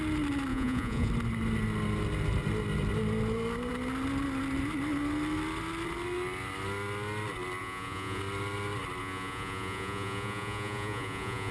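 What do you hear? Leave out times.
Honda CBR1000RR inline-four racing engine at speed, heard from on the bike.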